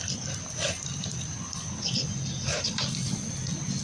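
Puppies eating rice from a metal tray: wet chewing and lapping with scattered sharp clicks of teeth and muzzles against the tray, the loudest click about three seconds in.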